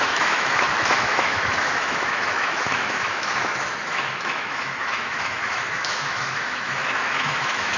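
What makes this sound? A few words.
audience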